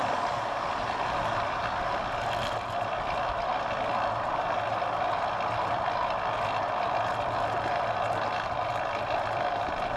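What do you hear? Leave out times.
Steady rush of wind and road noise on a handlebar-mounted GoPro while riding a road bicycle at speed, loud and unbroken.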